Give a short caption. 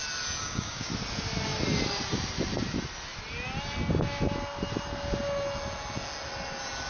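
Thin motor whine of a small electric RC model airplane flying overhead. It slides slowly down in pitch.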